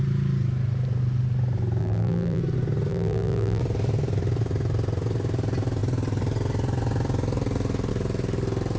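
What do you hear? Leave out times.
ATV engine running steadily at low trail speed, its pitch wavering gently as the throttle changes.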